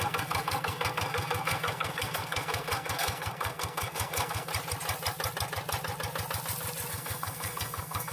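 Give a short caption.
Single-cylinder diesel engine of a two-wheel hand tractor running steadily, a fast even chugging.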